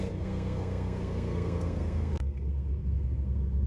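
Car engine heard from inside the cabin, its revs falling gradually for about two seconds, then an abrupt cut to a steady, deeper low rumble.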